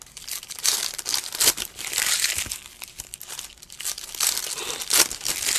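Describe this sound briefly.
Foil wrappers of 2017-18 Donruss Basketball card packs crinkling and tearing as they are ripped open by hand, in repeated bursts with short lulls.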